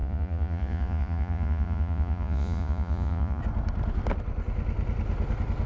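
Ducati sportbike's L-twin engine idling at a standstill, a steady low pulsing throb. A single sharp click about four seconds in.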